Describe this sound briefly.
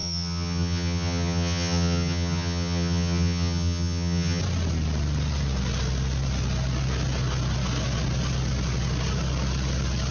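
A loud, steady low engine drone.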